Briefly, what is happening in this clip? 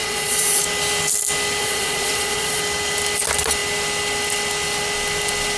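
Scattered small clicks and taps of screws, small tools and axle parts handled by hand while an RC rock crawler's front axle and knuckle are worked on, over a steady electrical hum.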